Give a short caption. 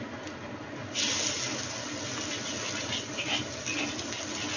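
An egg frying in hot oil in a wok: steady sizzling and crackling, with a metal spatula scraping against the wok now and then.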